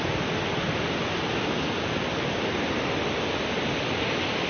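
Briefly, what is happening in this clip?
Steady rushing of a fast, rocky river.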